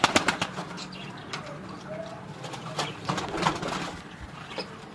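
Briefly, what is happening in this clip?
High-flying pigeons cooing, with several short bursts of wing flapping.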